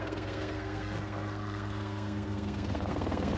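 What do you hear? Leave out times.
CH-7 Charlie ultralight helicopter in flight.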